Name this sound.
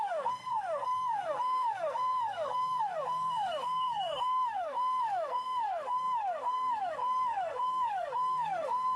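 siren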